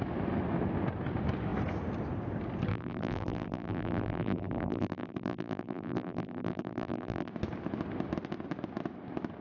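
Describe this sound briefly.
Aerial fireworks display in a rapid, unbroken barrage of shell bursts and crackling stars.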